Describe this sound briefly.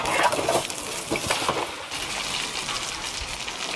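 Napa cabbage pancake sizzling in oil in a frying pan.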